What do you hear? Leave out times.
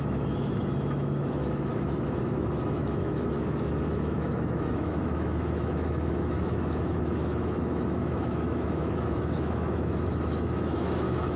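Road vehicle engine running steadily, with tyre and road noise, while driving along a highway.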